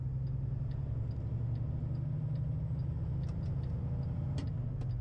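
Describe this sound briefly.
Kenworth heavy-haul truck's diesel engine droning steadily under load, heard from inside the cab while driving.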